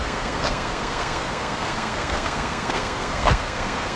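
Steady rushing of a waterfall plunging into its pool, with a few faint ticks and one louder thump about three seconds in.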